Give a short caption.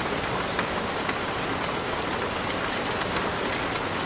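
Steady rain falling on leaves: a dense, even patter with many scattered individual drops.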